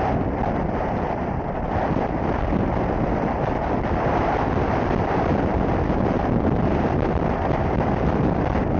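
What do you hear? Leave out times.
Strong wind buffeting the microphone.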